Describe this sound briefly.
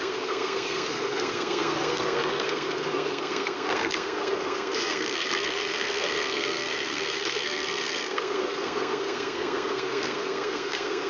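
Road bike rolling along pavement, heard through a bike-mounted camera: a steady tyre and wind rumble.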